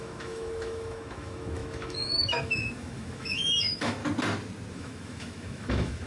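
A door being opened and let shut: two short high squeaks, then a few sharp knocks and clunks, the loudest about four seconds in.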